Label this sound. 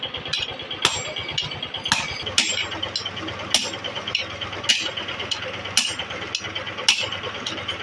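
sledgehammer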